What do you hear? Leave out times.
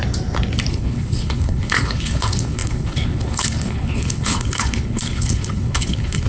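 Capuchin monkey chewing banana with its mouth open: a run of soft, irregular mouth clicks and smacks.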